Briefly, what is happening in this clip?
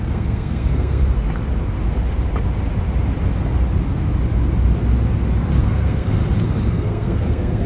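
Steady city traffic noise: a continuous low rumble of passing vehicles, with a few faint clicks.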